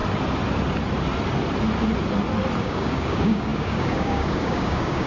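Porsche 911 flat-six engines running at low revs as the cars roll slowly past, under a steady rushing background noise.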